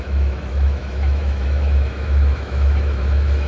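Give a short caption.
Wind buffeting the microphone, a low rumble that swells and drops in uneven gusts.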